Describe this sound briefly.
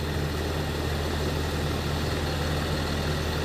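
Heavy diesel engine running steadily, heard from inside the cab of a slow-moving vehicle.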